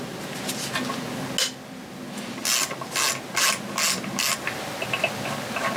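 A hand ratchet with a 7/32 hex bit is working a bearing-carrier bolt loose on an outboard lower unit. There is one sharp click, then five short bursts of ratchet clicking at about two a second as the handle swings back and forth, then a few faint ticks.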